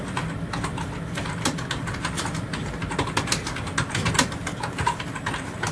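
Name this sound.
tapping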